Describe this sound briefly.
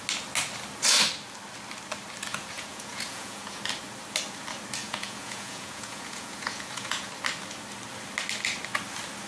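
Small screwdriver turning out the back-cover screws of a Sony VAIO Duo 13: scattered light clicks and ticks of the bit on the screw heads and plastic case.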